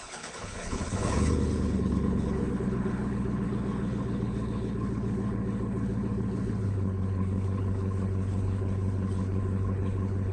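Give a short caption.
GMC pickup truck engine starting up and running at a raised idle.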